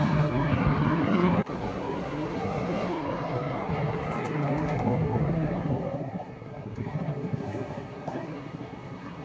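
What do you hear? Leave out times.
Ducati motorcycle engines running as a group of bikes pulls away, with the rider's own motorcycle engine running underneath.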